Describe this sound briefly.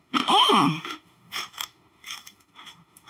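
Biting into and chewing a hard, solid block of packed cornstarch: crisp crunches.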